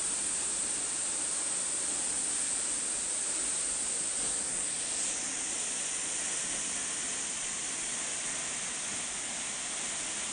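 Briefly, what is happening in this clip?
Steady rushing water of a waterfall and its stream, a continuous hiss with a strong high-pitched edge.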